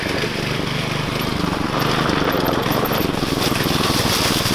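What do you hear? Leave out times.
Small single-cylinder engine of a Yerf-Dog 3203 go-kart, a governed 6.5 hp on its stock jet, running under load as the kart is driven, its note rising and falling with the throttle.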